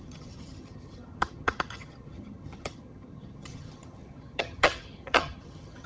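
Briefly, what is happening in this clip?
Hard plastic toy pieces clicking and clacking as they are lifted out of a plastic carry case and set down on a plastic tray: scattered sharp clicks, often in quick pairs.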